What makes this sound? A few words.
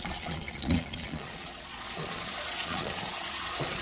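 pouring water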